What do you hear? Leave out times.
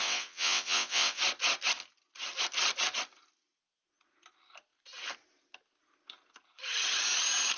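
Power drill turning a countersink bit into an aluminium motor mount, cutting countersinks into the screw holes. It comes in short stuttering bursts.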